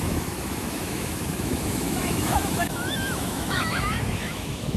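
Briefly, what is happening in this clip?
Ocean surf breaking and washing up the beach, with wind buffeting the microphone.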